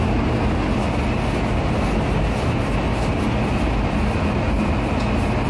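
Soft, steady rustling and rubbing right against a phone microphone as a pit bull's fur and the bedding brush over it, over a constant hiss, with a few faint clicks.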